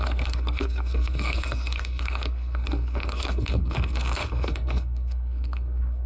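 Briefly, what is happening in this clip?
Packaging being torn open and crinkled by hand.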